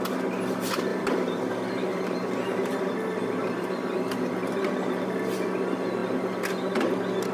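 A steady machine hum with a few sharp metallic clicks and clinks scattered through, two close together about half a second in and more near the end.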